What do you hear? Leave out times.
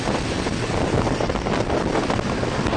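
Wind rushing over the microphone with a steady engine drone and road noise, recorded from a motorcycle riding at highway speed.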